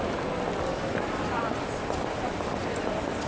Stationshal, Utrecht, Niederlande - utrecht main station atmosphere 2019
Atmosphere in the main station hall of Utrecht. Steps, suitcases, voices, anouncements of the international train to Düsseldorf.
Recorded with DR-44WL.